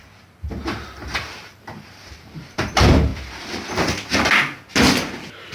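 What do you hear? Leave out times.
Room doors being handled, opened and shut: latch and handle clicks with a series of sudden knocks and thuds.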